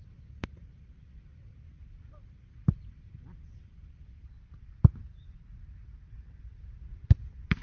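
A football being struck and saved: sharp single thuds, the loudest about two and a half, four and a half and seven seconds in, with two lighter ones, over a low steady rumble.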